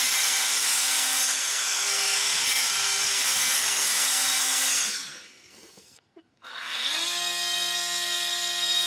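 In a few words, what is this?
miter saw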